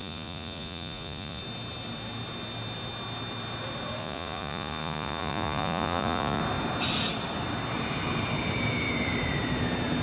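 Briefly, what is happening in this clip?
EF65 electric locomotive approaching slowly at the head of a container freight train, its steady hum growing louder throughout.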